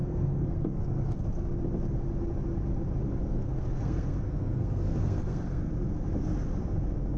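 Car carrier truck's diesel engine running steadily at cruising speed, with tyre and road noise, heard from inside the cab as a loud, even drone.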